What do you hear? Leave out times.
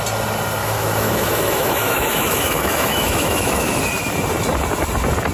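John Deere tractor's diesel engine running under load as it pulls a tillage implement through corn stalks, growing louder as it comes close.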